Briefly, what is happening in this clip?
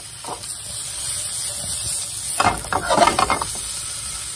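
Small wiener sausages sizzling in a frying pan with a steady hiss, after steam-frying under a lid.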